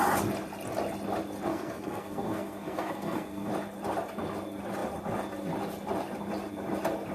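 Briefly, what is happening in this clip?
Bosch front-loading washing machine taking in water.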